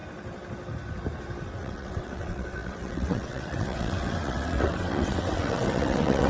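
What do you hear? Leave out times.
Ford Ranger's 3.2-litre five-cylinder turbo-diesel working under load up a rocky dirt hill climb, getting louder as the truck comes close, with the tyres crunching and scrabbling over rocks and loose dirt.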